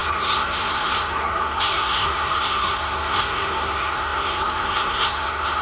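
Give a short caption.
Small airbrush compressor motor humming with a hiss of air, starting and stopping several times.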